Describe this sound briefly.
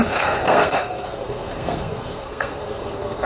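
Sheet-metal roofing and steel purlins being handled.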